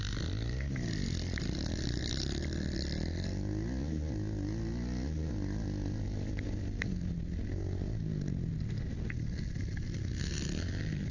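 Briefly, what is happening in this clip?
Motocross dirt bike engine heard from on board, its revs rising and falling over and over as the rider throttles and shifts around the track, with a steady rush of wind noise over it.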